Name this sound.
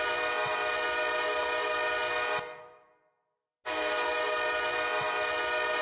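goal horn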